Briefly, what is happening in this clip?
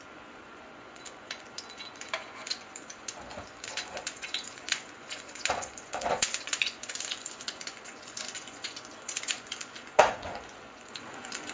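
Quick, irregular clicking taps, like eggs being beaten in a metal cup.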